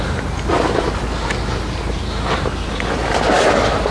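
Soft shuffling movement sounds. There is a faint one about a second in and a louder, half-second one near the end, over a steady low rumble.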